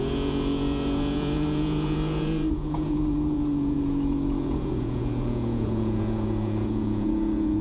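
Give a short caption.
Race car engine at speed on a track, its pitch climbing under acceleration and falling back as it slows, several times over.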